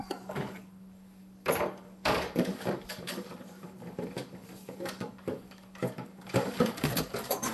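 Kitchen handling noise: irregular clacks and knocks of dehydrator trays and utensils being moved and set down, busiest about one and a half seconds in and again near the end, over a steady low hum.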